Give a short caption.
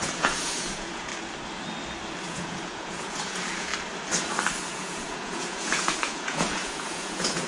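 Footsteps and scuffs on rock and rubble along a stone tunnel floor, heard as scattered irregular clicks and knocks over a steady hiss.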